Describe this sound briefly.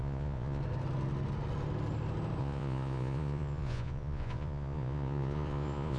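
Detroit Diesel engine of a Peterbilt 379 semi truck running steadily.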